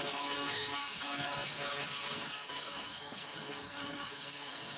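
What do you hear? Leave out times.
Handheld 300 W pulsed fiber laser cleaner firing steadily, a fast, even crackling buzz as the beam ablates rust from metal.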